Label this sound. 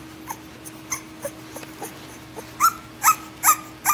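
puppy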